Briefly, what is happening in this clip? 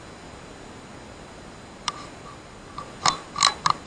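A single shot from a .25 BSA Scorpion air rifle: a sharp crack with a brief metallic ring.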